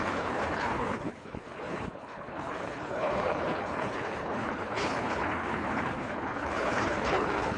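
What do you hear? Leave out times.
Freight train of black tank cars rolling steadily past at close range.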